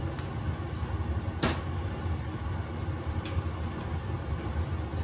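Steady low rumble from the lit gas cooktop in a kitchen, with one sharp tap about one and a half seconds in and a fainter tick later.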